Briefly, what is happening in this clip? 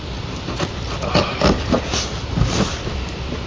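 Cardboard shipping box being cut open with a knife and pulled apart by hand: a scattered run of scraping and crackling of packing tape and cardboard, with sharp clicks and knocks.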